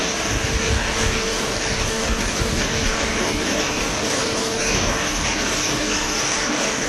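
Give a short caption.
Industrial cardboard baler running: the steady hum and whine of its hydraulic power pack.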